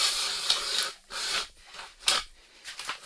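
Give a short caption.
Hand-cranked ice auger with dull blades grinding down through lake ice, a crunching, scraping noise in uneven strokes broken by short pauses.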